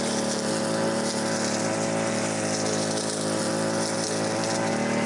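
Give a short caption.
Maruyama MBS3600RS 36 cc two-stroke backpack brush cutter running at high revs while its blade cuts through tough, dense grass.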